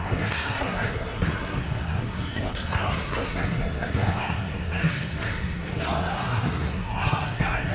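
Balls bouncing on a hardwood gym floor: several sharp thuds a second or so apart, ringing on in a large hall, over indistinct voices.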